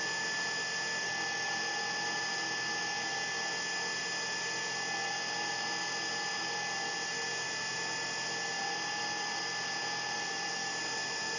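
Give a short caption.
Tormach PCNC 1100 CNC mill spindle running a face-milling cutter across a 6061 aluminium block, decking the top face flat: a steady machining whine with a strong high tone that holds through the whole pass.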